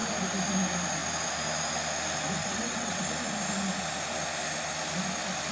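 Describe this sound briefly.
The two Turbomeca Astazou turboprop engines of an FMA IA-58 Pucará running on the ground with propellers turning after start-up: a steady loud roar with a high turbine whine that climbs slowly in pitch, over a low hum that wavers.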